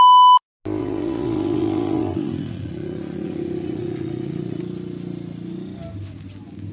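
A television colour-bar test tone: a loud, steady 1 kHz beep lasting under a second, then cut off. After a brief silence comes a steady low droning hum with several pitched tones, which shifts slightly about two seconds in and stops suddenly at the end.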